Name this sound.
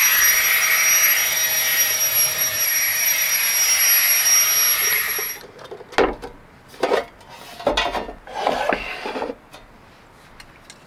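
electric motor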